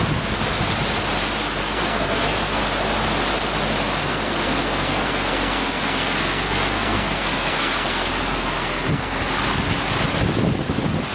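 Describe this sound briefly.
Swamp buggy engine running steadily while driving through flooded ground, with heavy wind noise on the microphone.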